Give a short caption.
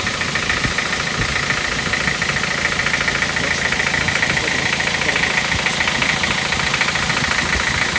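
Car engine idling steadily with a low, even hum.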